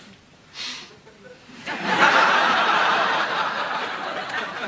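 Studio audience laughing, breaking out about two seconds in and slowly dying away.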